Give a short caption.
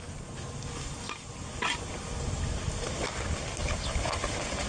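Metal spoon scraping and clinking against fried catfish pieces as they are scooped from a leaf-lined bowl, with several sharp knocks spread through.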